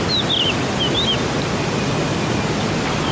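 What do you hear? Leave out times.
Calm sea gently lapping at the shore with a steady low wash.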